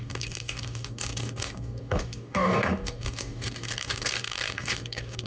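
Foil booster-pack wrapper crinkling and tearing as it is cut open with scissors and handled, a dense run of irregular sharp crackles with a louder burst about two and a half seconds in.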